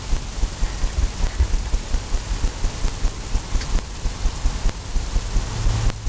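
Rapid, irregular low thumps, several a second, of a paintbrush dabbing paint onto a pre-stretched canvas on an easel. A low hum comes in near the end.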